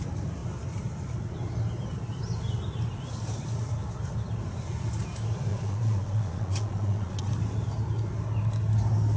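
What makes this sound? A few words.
engine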